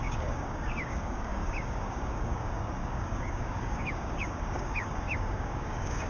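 Canada goose goslings peeping: about ten short, high calls that slide downward, with four in quick succession a little past the middle, over a steady low rumble.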